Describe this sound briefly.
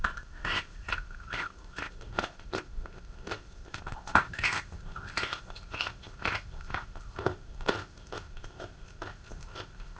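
Biting and chewing of white chalk coated in wet clay, close to a clip-on microphone.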